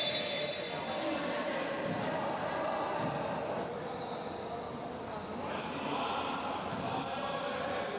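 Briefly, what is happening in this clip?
Basketball game in a large echoing gym: a ball bouncing on the wooden court, sneakers squeaking, and players' shouts and voices throughout.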